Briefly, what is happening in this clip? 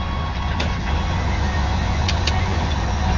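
Tractor engine running steadily while driving a bale feeder, with a handful of sharp clicks and knocks.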